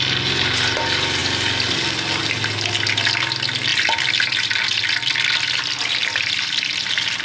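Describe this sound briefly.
Whole split quail frying in hot oil in a wok.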